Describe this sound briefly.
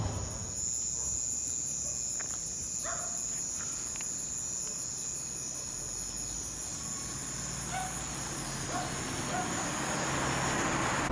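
Night insects calling: a steady high-pitched trill with a fast, even pulse, over faint wind noise.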